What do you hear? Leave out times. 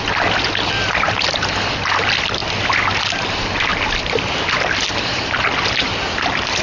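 Kayak paddling on calm water: the paddle blades dip in and drip, giving a continual run of small splashes and trickles at an uneven pace.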